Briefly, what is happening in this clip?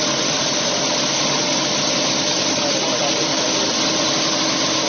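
Claas combine running while it unloads grain through its unloading auger into a grain cart: a steady engine and machinery drone with the hiss of grain pouring out of the auger spout.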